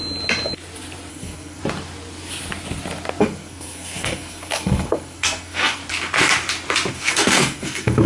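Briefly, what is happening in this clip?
Groceries handled and unpacked by hand: light rustling and scattered taps of produce and containers.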